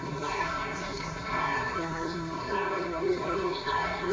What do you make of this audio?
Soundscapes > Urban
Many bells - church - wedding
Many bells from a little church in France.